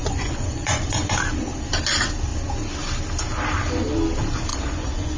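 A steel spoon clinking and scraping against steel bowls in a quick cluster of sharp knocks, then a few scattered clinks, while hands start mixing mashed potato in the bowl.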